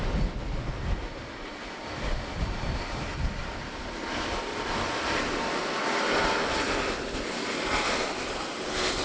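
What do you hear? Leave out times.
Japan Airlines Boeing 777-300ER's twin GE90-115B turbofans at takeoff thrust: a loud, steady roar as the jet accelerates down the runway, lifts off and climbs away, with an engine whine that slowly falls in pitch as it passes.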